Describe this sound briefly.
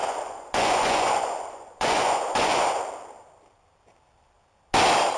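A handgun fired in rapid strings.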